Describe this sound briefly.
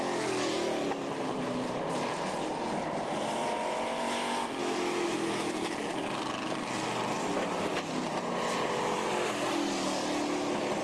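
Several dirt-track super truck engines racing, their pitch repeatedly rising and falling as the trucks accelerate down the straights and lift for the turns.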